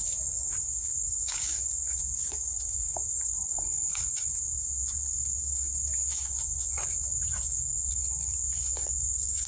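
A steady, high-pitched drone of insects, with scattered soft footsteps and rustles of walking on a path strewn with dry leaves.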